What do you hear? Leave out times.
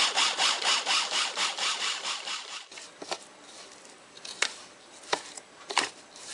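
Food processor grinding toasted sesame seeds into a paste: a gritty, rasping scrape of seeds against the blade and plastic bowl. It comes first as scattered scrapes and clicks.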